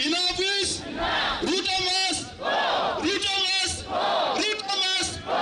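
A rally chant in call and response: a man shouts through a microphone and PA, and a crowd shouts back. The exchange repeats in a steady rhythm about every one and a half seconds.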